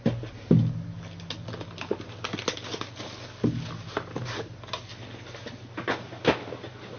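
Clear plastic shrink wrap being torn and crinkled off a trading-card box, with a few sharp knocks as the box is handled on the table.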